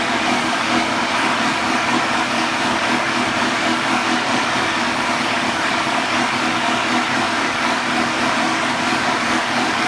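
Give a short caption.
2004 Suzuki GSX-R1000's inline-four engine idling steadily through a Yoshimura aftermarket exhaust.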